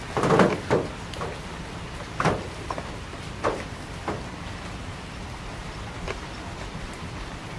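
Irregular soft taps and knocks, the loudest two about half a second and a second in, then single ones every second or so until about six seconds in: heavy raindrops dripping onto the car.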